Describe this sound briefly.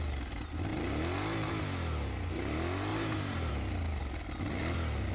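Honda X-ADV 745's 745 cc parallel-twin engine running through its exhaust.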